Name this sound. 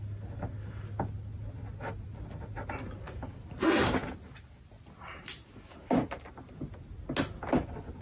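cable handling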